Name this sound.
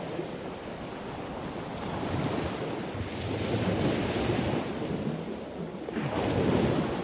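ocean waves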